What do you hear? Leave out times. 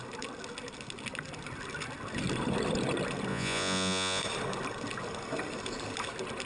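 A scuba diver breathing through a regulator underwater, heard through a GoPro's waterproof housing.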